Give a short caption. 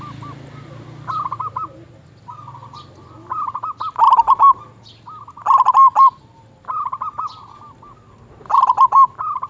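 Zebra dove (perkutut) singing.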